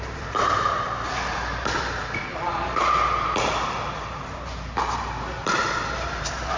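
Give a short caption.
Pickleball paddles striking a hard plastic ball back and forth in a rally.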